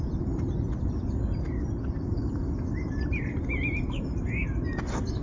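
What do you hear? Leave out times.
Small birds chirping, many short high calls throughout, over a low steady rumble.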